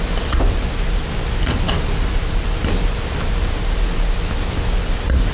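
Hobby knife blade cutting vent holes into a model rocket body tube: a handful of faint, scattered clicks and ticks as the point scores and punches through the tube wall, the loudest near the end.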